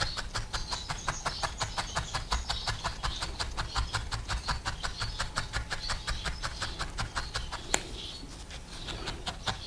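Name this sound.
felting needle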